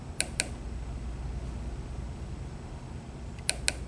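Two pairs of quick clicks, one about half a second in and one near the end, from the buttons of a handheld blood glucose meter pressed to scroll through its stored readings, over a steady low hum of room noise.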